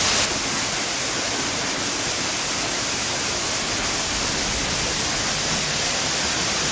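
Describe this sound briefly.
Waterfall's falling water.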